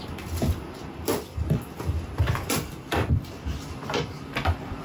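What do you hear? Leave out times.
A cat pouncing and scrambling after a toy.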